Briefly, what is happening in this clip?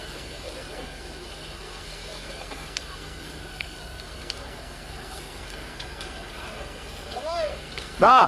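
A burning house roof crackling with scattered sharp pops, over a steady low hum of a fire engine running.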